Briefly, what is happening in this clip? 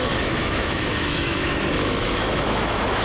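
Kawasaki KLX300's single-cylinder four-stroke engine running under load on a trail ride, its revs rising and falling again and again with throttle and gear changes.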